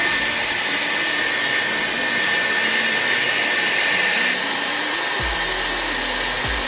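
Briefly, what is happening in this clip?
Hot-air hair styling wand running as a lock of hair is wound on its barrel: a steady rush of blown air with a steady high whine from its motor.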